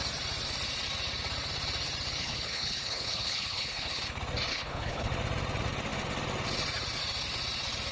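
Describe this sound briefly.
Homemade circular saw bench ripping mahogany planks.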